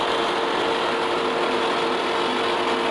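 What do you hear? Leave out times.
Lucas horizontal boring mill running steadily under power feed, turning a 2-inch twist drill into thick steel plate: an even machine hum with a few constant tones.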